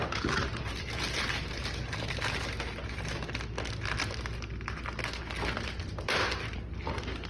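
Crinkling and rustling as a nylon outlet wall plate is handled, with two short, sharp clacks, one about half a second in and one near the end.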